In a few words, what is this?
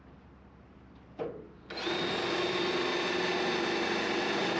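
cordless drill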